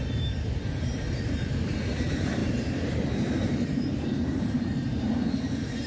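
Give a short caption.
Double-stack intermodal well cars rolling past at speed: a steady, loud rumble of steel wheels on the rails, with faint high tones above it.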